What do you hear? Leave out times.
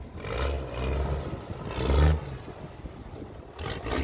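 Off-road 4x4's engine revving hard and unevenly under load, the revs rising and falling again and again over a dense rushing noise.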